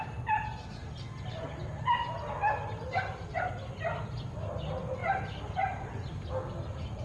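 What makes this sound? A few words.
animal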